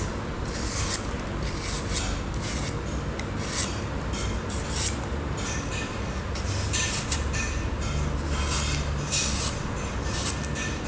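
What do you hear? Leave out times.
Kitchen knife peeling the skin off an apple by hand: small, crisp cutting and scraping clicks at an irregular pace, over a low steady hum.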